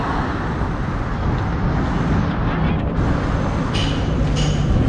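Steady rumble of street traffic and motor vehicles on a town street, with a few short clatters about two-thirds of the way through.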